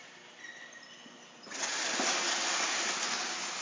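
Case sealer taping a cardboard box: after a quiet first couple of seconds, a loud steady hiss as the packing tape unwinds from the roll and is laid onto the box while the machine drives it through.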